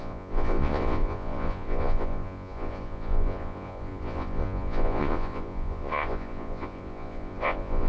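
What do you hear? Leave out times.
Jeep Wrangler Rubicon moving over a rocky trail, heard from a hood-mounted camera.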